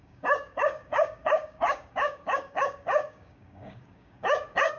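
Young Bakarwal dog barking: a quick run of about nine barks, roughly three a second, then after a short pause three more.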